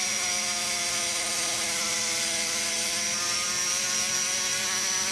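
Die grinder running at steady speed with a sanding cone, polishing the inside of an LS cylinder head's cast-aluminium exhaust port: a steady high whine over a constant hum.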